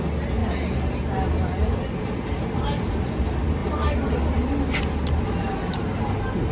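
Open-air background: a steady low rumble with faint, indistinct voices and a few faint clicks.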